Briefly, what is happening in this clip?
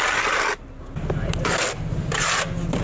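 Texture putty scraped across a rough wall with a hand-held putty spreader.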